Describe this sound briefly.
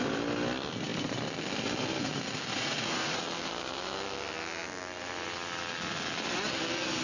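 Tuned drag-racing motorcycle engines revving, their pitch rising and falling again and again.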